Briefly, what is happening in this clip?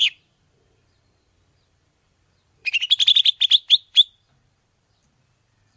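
Green leafbird (cucak ijo) lure call.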